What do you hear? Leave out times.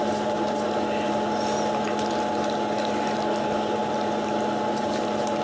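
A steady hum with a constant low tone and a higher middle tone.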